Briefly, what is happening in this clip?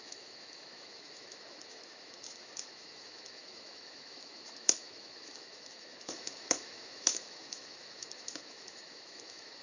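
Crickets chirping steadily, with scattered sharp crackles and pops from a fire.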